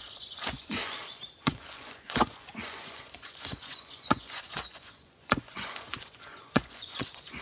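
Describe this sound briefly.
A bushcraft knife's tip being driven into a wooden stump again and again in a tip-strength test.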